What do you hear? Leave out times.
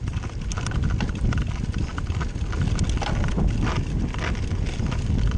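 2019 Kona Kahuna hardtail mountain bike riding a bumpy dirt trail: wind rushing over the microphone and a low tyre rumble, with scattered rattling clicks and knocks from the bike over the bumps.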